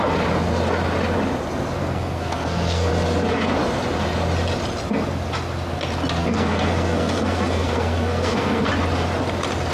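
High-reach demolition excavator's diesel engine running steadily, with irregular crunching and clattering as its crusher jaw breaks up concrete and debris falls. There is a sharp crack about five seconds in.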